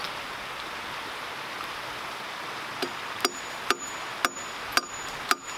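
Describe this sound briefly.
Hammer blows on a nail being driven into a locust pole, in two runs with a faint metallic ring.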